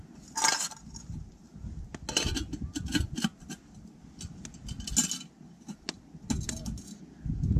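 Metal camping pots, mugs and lids clinking and clattering as they are handled and set over a small wood fire, in a string of sharp knocks, some with a short metallic ring.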